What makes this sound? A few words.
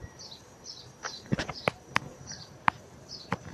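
bird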